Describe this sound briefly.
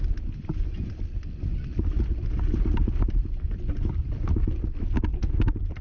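Mountain bike rolling fast down a dirt and rock singletrack, picked up by a camera mounted on the bike or rider: a steady rumble of wind on the microphone and tyres on dirt, with frequent clicks and knocks from the bike rattling over rocks.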